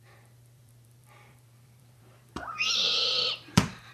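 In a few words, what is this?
football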